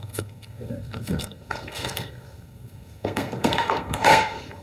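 Plastic rustling and crinkling as a sheet of clear rubber-style stamps in its plastic backing is handled and put aside, with scattered light clicks and a louder rustle about four seconds in.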